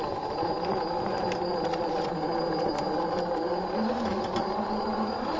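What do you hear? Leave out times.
Scale RC crawler's electric motor and gearbox whining under load as it crawls over rock, the pitch wavering slowly up and down with the throttle.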